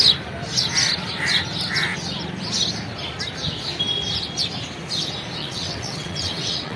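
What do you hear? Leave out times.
Birds chirping and calling, a busy run of short, high chirps with a few lower calls among them.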